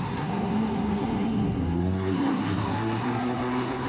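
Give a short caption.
Demolition-derby minivan engines revving hard and dropping back several times as the vans push and shove against each other, over a steady noisy wash.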